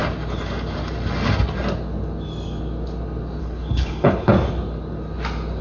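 Kitchen knife slicing raw chicken breast into thin strips on a wooden cutting board: soft taps and scrapes of the blade on the wood, then two sharper knocks close together about four seconds in.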